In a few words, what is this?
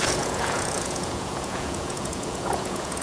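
ambience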